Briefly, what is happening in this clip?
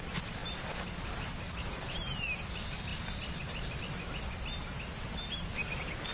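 Steady high-pitched chorus of insects in swampy grass, with a bird chirping faintly now and then.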